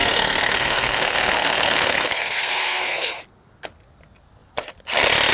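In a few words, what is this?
power tool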